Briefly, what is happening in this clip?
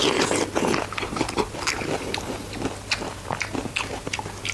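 Close-miked crunching and chewing of crisp, hollow pani puri shells.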